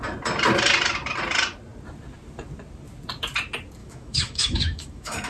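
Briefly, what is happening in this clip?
A white Java sparrow, held in the hand, giving a string of short, sharp chirps and clicking calls.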